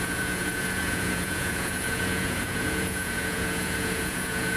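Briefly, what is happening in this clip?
Large vertical band saw mill running and ripping boards from a big log, a steady high whine with a hiss. It grows louder and softer in long spells as the cutting passes come and go.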